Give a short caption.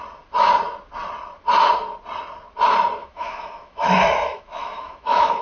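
A man's hard, rhythmic breathing while exercising.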